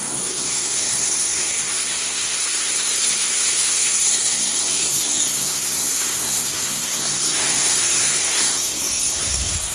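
Garden hose spray nozzle hissing steadily as it throws a fine mist over a flower bed. A low rumble comes in near the end.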